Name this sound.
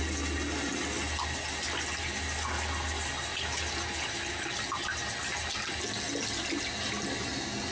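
running water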